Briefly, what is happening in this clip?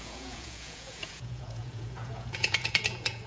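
Tableware being handled at a meal: two quick clusters of sharp clinks and clicks from spoons and dishes, over a steady low hum.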